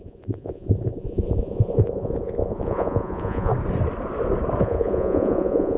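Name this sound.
river water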